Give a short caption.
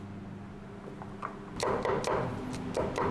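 Cleaver chopping a pile of raw spice roots, garlic and shallots on a wooden board, mincing them by hand for Balinese bumbu genep paste.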